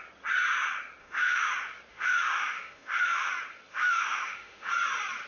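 A Southern African bird or mammal call: a harsh call repeated steadily about once a second, each one falling slightly in pitch.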